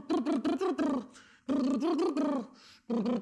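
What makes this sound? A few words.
male voice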